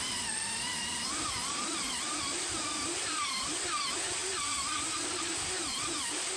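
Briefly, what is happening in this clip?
Handheld electric power tool working wood, its pitch wavering up and down with the load.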